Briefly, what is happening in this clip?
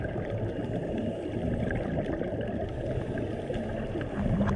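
Underwater sound on a scuba dive: a steady rushing rumble with gurgling from a diver's exhaled bubbles.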